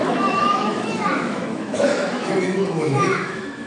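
A man speaking into a microphone in a large hall, with children's voices in the background.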